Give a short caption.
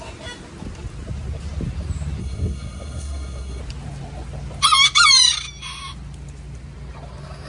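Chickens calling.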